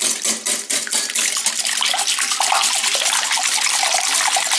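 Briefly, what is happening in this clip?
Wire whisk beating a runny mixture of egg, melted butter and milk in a bowl.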